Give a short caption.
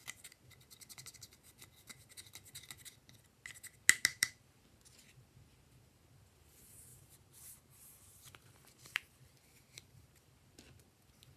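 Plastic spatula scraping and chipping pressed eyeshadow out of the pans of a makeup palette: irregular dry scratching broken by sharp clicks.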